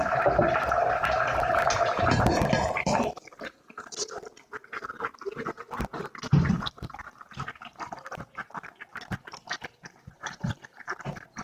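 Covered pot of chicken simmering on a gas stove: a steady hum with crackling that cuts off suddenly about three and a half seconds in, then scattered soft pops and ticks.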